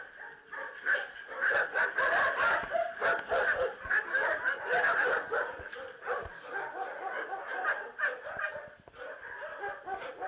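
Several kennelled dogs barking and yelping at once, an overlapping din that is loudest from about a half to five and a half seconds in, then carries on less loudly.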